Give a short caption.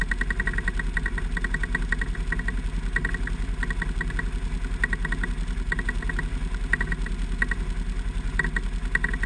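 Off-road engines running steadily at low trail speed: the side-by-side UTV carrying the camera and two ATVs ahead crawling up a wooded trail.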